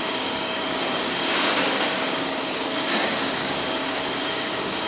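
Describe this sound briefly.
Steady hum of running machinery with a faint steady whine. Over it come a sharp click and several short crackling rustles as hot-stamping foil is handled and threaded over the rollers.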